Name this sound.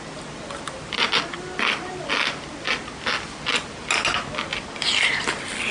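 chewing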